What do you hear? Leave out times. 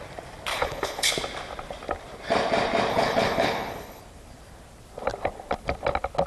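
Movement of an airsoft player on a debris-strewn concrete floor: scuffing steps and gear rustle.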